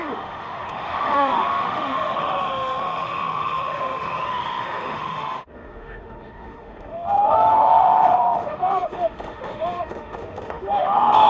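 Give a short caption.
Football crowd in the stands cheering and yelling, many voices at once.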